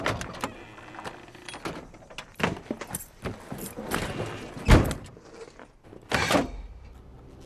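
Clicks and clunks of someone handling a car: keys jangling and door and latch noises, with the loudest, a low thump, about halfway through.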